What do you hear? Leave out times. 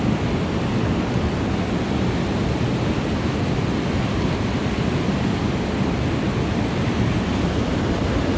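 Rushing mountain-creek water, a steady, loud rush with no breaks.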